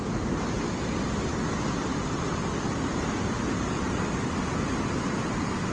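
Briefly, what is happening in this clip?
Fast, muddy floodwater rushing and splashing around a canoe's bow.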